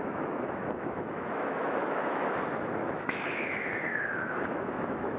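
Surf washing over a rocky shoreline, with wind buffeting the microphone. About two and a half seconds in, a click is followed by a thin whine that falls in pitch for about a second.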